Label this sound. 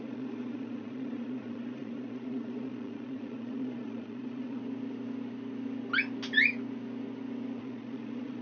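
puppy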